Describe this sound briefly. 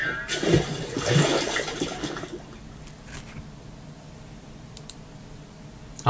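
Soundtrack of a promo intro.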